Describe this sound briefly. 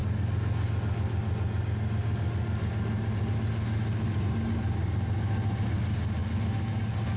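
CSX freight train's diesel locomotive sounding its multi-chime horn for a grade crossing.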